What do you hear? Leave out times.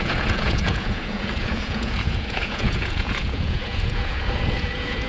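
Specialized Turbo Levo electric mountain bike riding a trail: wind buffeting the microphone over the rumble of the tyres and the rattle of the bike, with many small clicks and knocks.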